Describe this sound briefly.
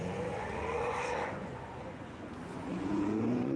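A procession of cars driving past at close range, their engines running at low revs.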